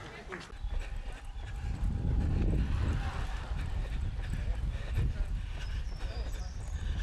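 A runner's footsteps on asphalt in a steady rhythm, with wind rumbling on the microphone of a handheld camera carried along at running pace; it gets louder from about two seconds in.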